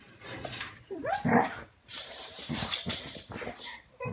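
Dog whining with short, high yelps, once about one and a half seconds in and again near the end, with blanket rustling in between as it noses at a person under a blanket.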